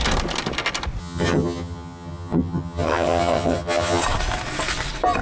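Knocks, clinks and rustling from things being handled: a window curtain being moved and small objects picked up off a wooden shelf, in short uneven bursts.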